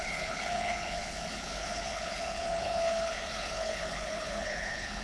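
Traction sound of a DB Class 101 electric locomotive under way: the whine of its Adtranz/ABB Micas-S GTO inverter over the steady rolling noise of the train, heard from the coach behind the locomotive. The whine sits in a few tones that waver slightly in pitch.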